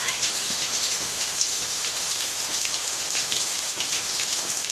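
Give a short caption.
Heavy rain falling steadily onto wet paving and puddles, a dense even hiss of countless drops with fine individual splats.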